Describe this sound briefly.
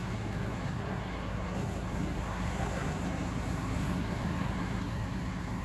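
Ferris front-mount mower's 16 hp V-twin engine running steadily while the mower is driven.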